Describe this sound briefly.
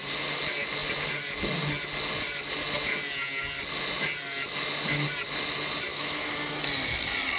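Cordless angle grinder running and cutting through a sail track, the cutting hiss swelling and fading as the disc bites in repeated passes.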